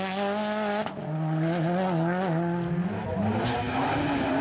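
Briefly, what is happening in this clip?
Rally car engines at high revs on a gravel stage. A Subaru Impreza's engine is held at a steady high note as it passes close.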